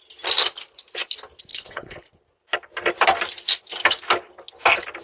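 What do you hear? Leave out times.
A bunch of keys jangling and clinking in quick, irregular clusters, as keys are handled at a front door.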